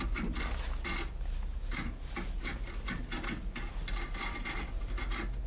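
Quick, irregular metallic clicks and ticks of a foil impression lockpick being rocked and turned inside an Iseo R7 cylinder lock, the foil on the tool being pressed into shape against the lock's pins.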